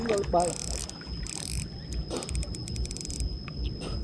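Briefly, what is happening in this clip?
Insects chirping in rapid pulsed trills, with short high buzzes, over a steady high whine and low wind rumble.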